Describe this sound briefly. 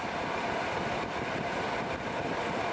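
Passenger train running at speed, heard from an open carriage window: a steady rush of wheel-on-rail rumble and wind, with a steady whine beneath it.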